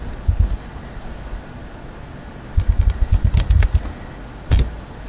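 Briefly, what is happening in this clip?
Typing on a computer keyboard.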